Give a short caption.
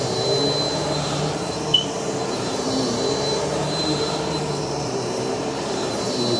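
Bagless upright vacuum cleaner running steadily on carpet, with a high steady whine over its motor hum and a tone that wavers slightly as it is pushed back and forth.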